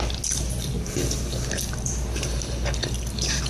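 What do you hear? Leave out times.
A person chewing soft fried eggplant close to the microphone, with wet mouth smacks and scattered small clicks.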